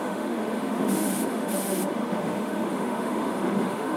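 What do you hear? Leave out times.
Steady running noise of a moving train heard from inside the carriage: wheels on the track, with a few sharp clicks.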